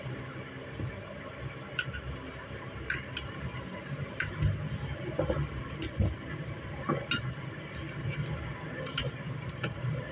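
Scattered sharp metallic clicks and taps, about ten and irregularly spaced, as a new hammer is fitted and worked without its spring in an AK-pattern rifle's receiver. A steady low hum runs underneath.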